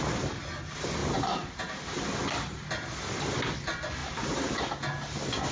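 Scene-change handling noise: a painted stage backdrop being lowered over a flat, giving a faint series of short knocks and scrapes about once a second.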